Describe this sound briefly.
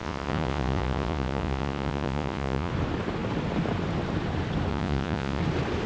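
Heavy rain pattering on a nearby surface.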